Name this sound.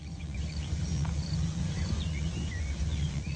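wind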